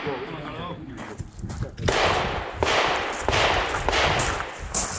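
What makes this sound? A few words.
gunshot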